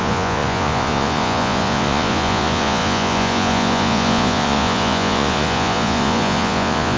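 An E402B electric locomotive and its coupled coach standing with their fans and electrical equipment running: a steady whirring noise with a low hum that grows a little stronger about halfway through and again near the end.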